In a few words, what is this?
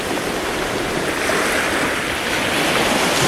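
ocean waves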